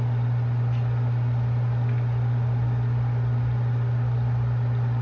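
A loud, steady low hum with a faint hiss above it.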